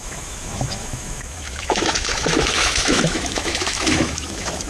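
A hooked largemouth bass splashing and thrashing at the water's surface beside a small boat as it is landed, a quick run of sharp splashes about two seconds in that fades after about two seconds.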